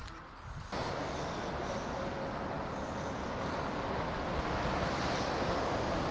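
Steady roar of traffic on a busy dual-carriageway road, starting suddenly about half a second in after a moment of quieter open-air sound.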